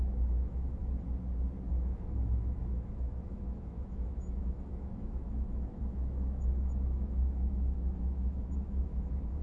A quiet bedroom room tone with an ambient background
background, quiet, air